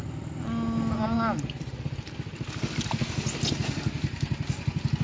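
A small engine running at idle, a steady low putter that grows louder in the second half. A brief voice speaks about half a second in.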